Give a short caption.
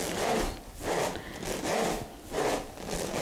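Smovey rings swung loosely at the sides, the steel balls inside each hollow ring rolling around with every swing.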